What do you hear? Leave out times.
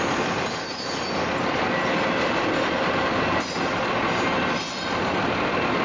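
Union Pacific double-stack intermodal freight train rolling past at close range: a steady, loud rumble and rattle of railcars, with high-pitched wheel squeal running through it.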